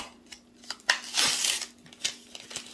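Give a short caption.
Handling noise from a Hot Wheels die-cast car in its blister-card packaging.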